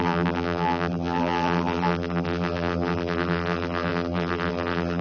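UTA FrontRunner commuter train running at speed, heard from the leading car: a steady rumble of wheels on rail. A faint high whine fades out about two seconds in.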